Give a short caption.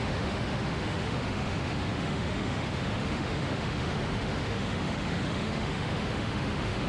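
Steady, loud rush of airflow over a camera mounted outside a Grumman Tiger light aircraft in cruise, with the low drone of the aircraft's single engine and propeller underneath.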